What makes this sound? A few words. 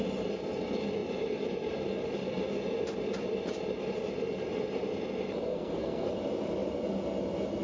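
gas burner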